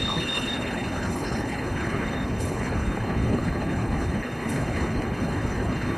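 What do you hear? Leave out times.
Steel wheels of a locomotive-hauled passenger train squealing on the rails as the coaches roll past and away, over a steady rolling rumble.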